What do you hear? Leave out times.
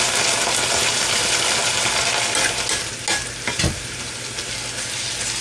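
Pork belly and kimchi sizzling in a nonstick wok as they are stir-fried, with a wooden spatula knocking and scraping against the pan.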